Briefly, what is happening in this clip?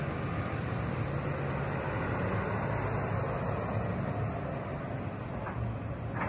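Case CX330 crawler excavator's diesel engine running steadily under hydraulic load as the machine works its boom, arm and bucket and slews. The note swells a little now and then with the movements.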